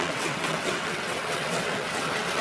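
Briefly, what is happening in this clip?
Pt47 steam locomotive working hard as it passes.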